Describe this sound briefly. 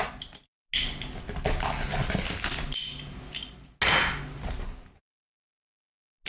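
Cellophane shrink-wrap being slit with a box cutter and torn off a cardboard trading-card box, crinkling and crackling in several stretches that stop abruptly between them.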